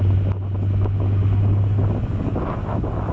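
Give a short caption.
Sightseeing cruise boat under way: its engine drones steadily under the sound of water splashing along the hull, with wind buffeting the microphone.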